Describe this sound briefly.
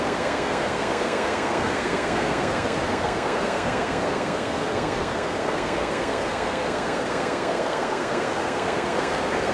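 Small wind-driven sea waves washing continuously onto a sandy beach, a steady, even rush of surf with no separate crashes standing out.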